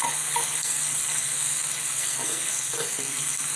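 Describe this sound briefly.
Marinated beef rib-finger and skirt meat sizzling steadily in a stainless steel frying pan on a portable gas stove.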